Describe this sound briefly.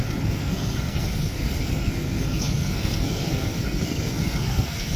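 Freight train passing close by.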